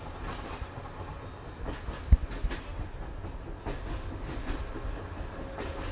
Train leavung from Sofia to the seaside. recorded with zoom h1
Sofia, Bulgaria